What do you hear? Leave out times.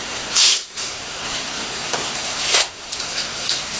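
Straps of a plastic KFO leg brace being pulled tight and fastened by hand: irregular short rasping and rubbing noises, a few of them louder than the rest.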